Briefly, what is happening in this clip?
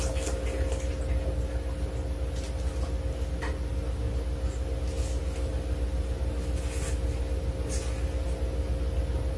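Small irregular clicks and licking sounds of a Pomeranian feeding from a shallow bowl, over a steady low hum with two held tones.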